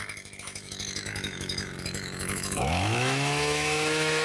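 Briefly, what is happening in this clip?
Mitsubishi TL20 two-stroke brush-cutter engine running at low speed.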